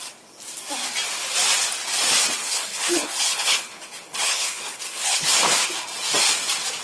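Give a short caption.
Boys wrestling on a trampoline: irregular rustling, scuffing and thumping of bodies on the mat.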